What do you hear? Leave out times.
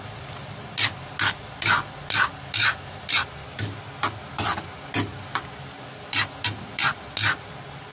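Pancit bato noodles simmering with a faint sizzle in broth in a cooking pan.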